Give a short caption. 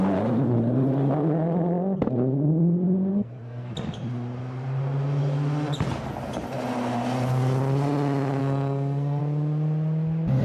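Ford Focus WRC rally car's turbocharged four-cylinder engine revving hard at full speed through the gears, its pitch climbing and dropping with each shift and falling as the car goes by. Several passes are joined together.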